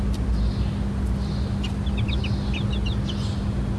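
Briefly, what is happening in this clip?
Young chickens peeping: many short, high cheeps in quick runs, coming and going, over a steady low hum.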